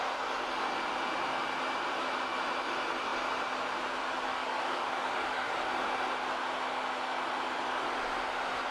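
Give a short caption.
Handheld electric hot-air dryer running steadily: a constant whoosh of blown air with a low motor hum and a faint high whine. It is drying freshly brushed water-based ink on a wooden box to speed up the drying.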